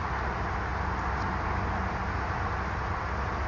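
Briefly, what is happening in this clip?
Steady low rumble and hiss of outdoor background noise.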